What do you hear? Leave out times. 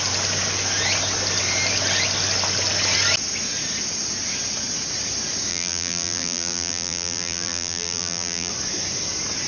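Steady high-pitched insect chorus.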